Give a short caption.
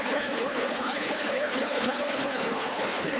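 A field of USAC midget race cars at racing speed on a dirt oval, many engines running at high revs at once, their pitches wavering up and down as the cars throttle through the turns and pass by.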